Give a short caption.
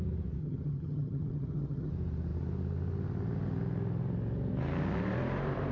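Yamaha MT-07's 689 cc parallel-twin engine running through a Black Widow aftermarket exhaust with its dB-killer baffle fitted, heard from the rider's seat while riding at low speed.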